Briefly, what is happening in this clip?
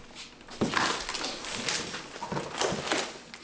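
Bubble wrap and plastic packaging crinkling and rustling in irregular bursts as bubble-wrapped metal frame tubes are lifted and shifted on cardboard.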